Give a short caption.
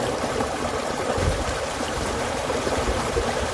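Small fast-running stream, water rushing steadily.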